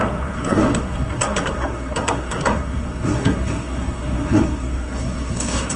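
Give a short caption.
Metal clanks and knocks of coupling gear and brake and heating hose couplings being handled and hooked up between a steam locomotive and its coach.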